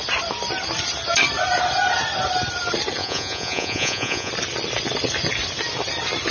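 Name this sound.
rooster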